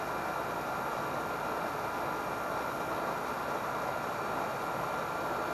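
Outdoor condenser unit of an R22 central air conditioner running: the condenser fan and compressor make a steady rushing noise.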